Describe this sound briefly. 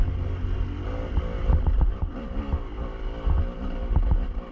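Dirt bike engine running on and off the throttle, its pitch rising and falling, with scattered knocks and clatter from the bike over rough ground.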